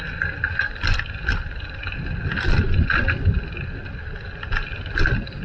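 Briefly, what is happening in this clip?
Ride noise from a moving bicycle: a steady whir with frequent sharp knocks and rattles as it rolls over bumps.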